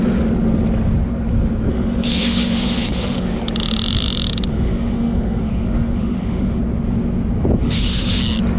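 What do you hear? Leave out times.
A jetski engine running steadily at low revs under heavy wind buffeting on the microphone.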